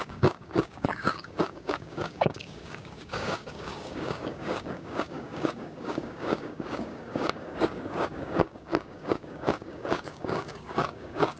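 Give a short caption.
Close-miked crunching and chewing of ice dusted with matcha powder.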